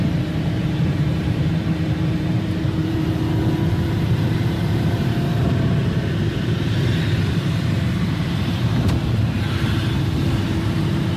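U-Haul moving truck driving, its engine and road noise heard from inside the cab as a loud, steady drone with a constant hum.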